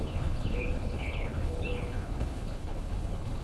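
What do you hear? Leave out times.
Outdoor ambience.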